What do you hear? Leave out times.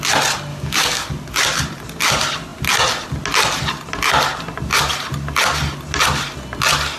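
Chef's knife slicing through a leek into rings on a plastic chopping board.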